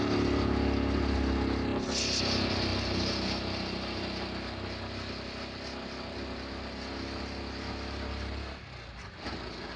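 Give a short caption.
Vehicle engine and road noise heard from inside the cabin while driving.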